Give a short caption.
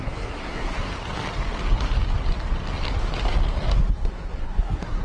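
Wind buffeting the microphone, a loud uneven low rumble, over open-air street noise.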